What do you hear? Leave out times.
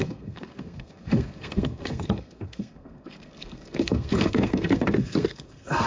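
Irregular thunks and knocks against a kayak and its gear, with short bursts of handling noise, while a large flathead (magochi) is brought in and landed.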